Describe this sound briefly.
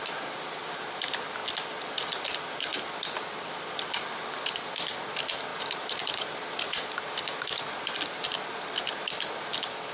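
Typing on a computer keyboard.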